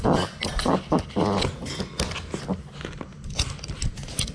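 Labrador puppy mouthing and biting a GoPro camera right against its microphone: irregular close knocks, scrapes and crunching of teeth on the camera housing, with a few sharper knocks in the second half.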